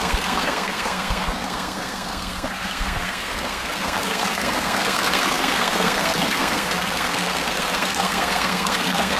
pond, Studenice, Slovenia - water flow